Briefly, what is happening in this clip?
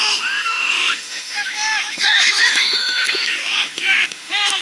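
Players shouting and calling out on an Australian rules football field.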